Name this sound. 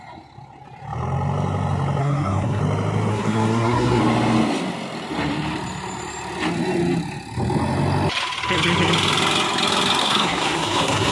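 diesel engine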